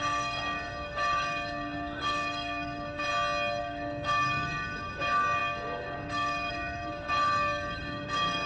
Soundscapes > Urban
250810 060136 PH Church bell ringing for early mass in Balayan
Church-bell ringing for early Mass in Balayan. I made this recording at about 6AM, in front of the old church of balayan (Immaculate Conception Parish Church), in Batangas province, Philippines. In the background, the atmosphere of the small town, with traffic and people talking. Recorded in August 2025 with a Zoom H5studio (built-in XY microphones). Fade in/out applied in Audacity.
ambience, atmosphere, Balayan, bell, church, church-bell, field-recording, honking, horn, Mass, morning, people, Philippines, soundscape, town, traffic, urban, vehicles, voices